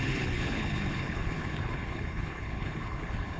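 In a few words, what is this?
motorcycle engine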